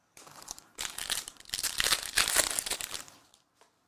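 Plastic wrapper of a Mosaic basketball card pack being torn open and crinkled: a crackling rustle that starts faintly about half a second in, grows louder after a second and stops just past three seconds.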